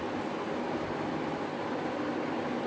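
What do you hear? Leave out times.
A steady mechanical drone with a faint low hum running under it, unchanging throughout, with no speech.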